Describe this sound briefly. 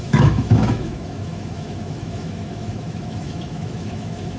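Tap water running into a kitchen sink during hand dish-washing, with dishes clattering against each other several times.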